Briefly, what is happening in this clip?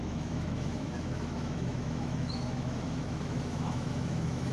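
Steady background rumble with a faint low hum.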